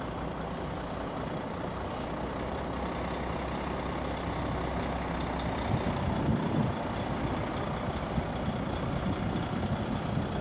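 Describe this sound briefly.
Heavy trucks running as they drive past at low speed.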